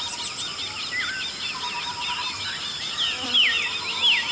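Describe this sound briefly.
Many birds chirping and whistling at once in a dense chorus, with quick falling whistles, over a faint steady high ringing.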